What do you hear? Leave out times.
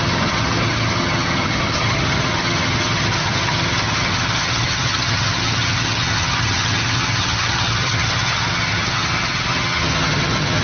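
Gas-engine walk-behind concrete power trowel running steadily as its blades work a fresh concrete floor.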